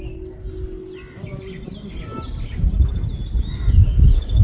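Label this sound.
birds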